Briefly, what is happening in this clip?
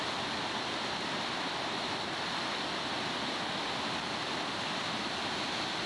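Whitewater rapids at a river ledge: a steady, unbroken rush of churning water.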